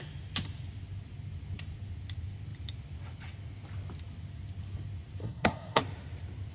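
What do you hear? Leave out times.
Sharp knocks of a metal tool being tapped in a diesel injector bore to grip and pull out the old copper injector seal.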